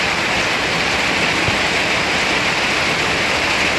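Heavy thunderstorm rain pouring down, a steady even hiss with no let-up.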